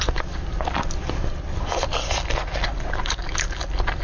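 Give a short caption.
Close-miked eating sounds: biting and chewing soft food, with many small mouth clicks throughout.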